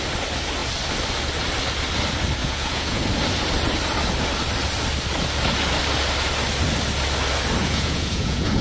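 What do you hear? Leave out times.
Wind rushing over the microphone while moving downhill on a ski slope, mixed with the steady hiss of sliding over packed snow.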